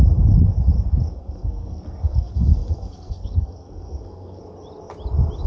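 Insects trilling steadily at a high pitch, with short falling bird chirps, over irregular low rumbling gusts that come and go, strongest near the start and near the end.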